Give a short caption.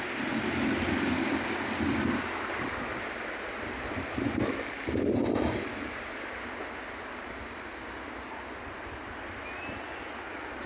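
Roadside traffic sounds: a vehicle engine swells and fades in the first part.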